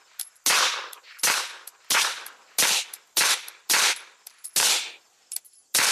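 Nine shots from a suppressed 9mm Beretta APX A1 Tactical pistol with a Rugged Obsidian 45 suppressor, fired in a steady string about one and a half a second apart, each a sharp report with a short tail. The pistol cycles every round on 115-grain range ammunition, with faint clicks between the shots.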